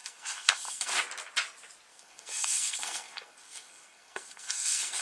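Large paper sheets being handled and turned: several light taps and crackles in the first second or two, then two longer sliding rustles.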